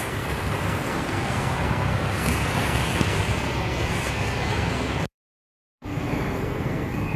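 Steady hum of car engines and street traffic with a low engine drone underneath. It drops out completely for under a second about two-thirds of the way through.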